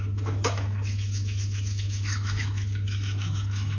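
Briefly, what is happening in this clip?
Manual toothbrush scrubbing teeth in quick, irregular strokes over a low steady hum.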